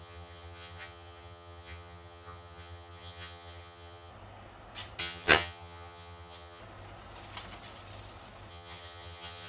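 A knife cutting through a foil-wrapped shawarma, with scattered small clicks and crinkles of the foil and a few sharp knocks about four and a half seconds in, the last of them the loudest.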